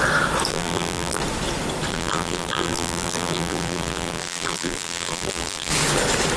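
A person chewing a mouthful of sausage and bread, with soft scattered mouth clicks and smacks. The chewing grows denser about four seconds in.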